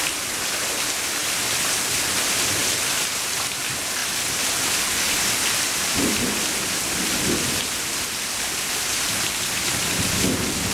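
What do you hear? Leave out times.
Steady heavy rain falling.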